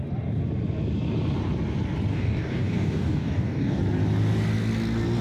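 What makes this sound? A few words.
vehicle engine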